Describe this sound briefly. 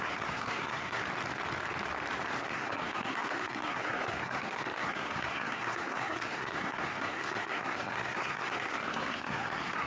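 Audience applauding steadily.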